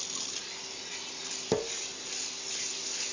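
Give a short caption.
Tap water running into a rice cooker's inner pot while rice is swirled and rinsed in it by hand, the water splashing over into a stainless steel sink.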